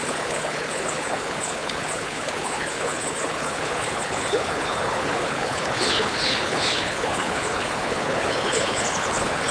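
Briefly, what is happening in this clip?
Steady rush of running water and rain in a forest. Short, high, thin bird calls recur over it, with a few brief clusters of sharper chirps.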